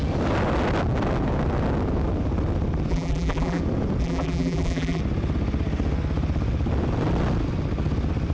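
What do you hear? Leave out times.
Husqvarna supermotard engine heard from the rider's helmet camera, with wind rushing over the microphone as the bike slows.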